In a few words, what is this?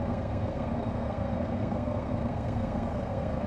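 bus engine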